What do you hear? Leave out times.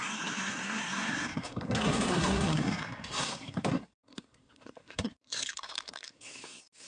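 Plastic film and paper wrapping being pulled and torn off a toy scooter.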